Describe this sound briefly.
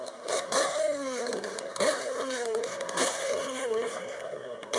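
ATV engines at a drag-race start, revved over and over, each blip of the throttle falling away in pitch, with many short sharp cracks through it.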